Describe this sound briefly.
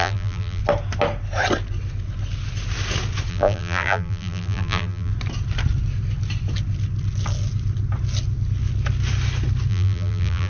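Kitchen knife cutting and scraping through an opaleye on a wooden cutting board, with a few sharp knocks of the blade or fish against the board. A steady low rumble runs underneath.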